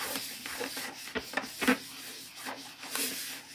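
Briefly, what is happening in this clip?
Cloth wiping and rubbing the plastic front face of a GE clock radio, in irregular strokes of varying length, with a few short sharp clicks of the plastic case being handled.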